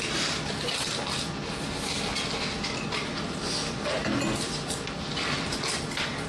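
Small scattered clicks and knocks of objects being handled on a table, with a louder thump about four seconds in, over steady room noise.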